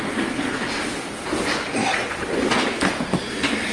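Several chairs scraping and shifting as a group of people sit back down at a table, with a few light knocks among the shuffling.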